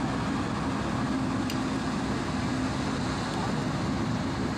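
Steady low rumble of outdoor background noise, with one short click about one and a half seconds in.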